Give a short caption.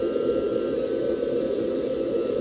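1/14 scale RC Iveco 8x8 tipper truck.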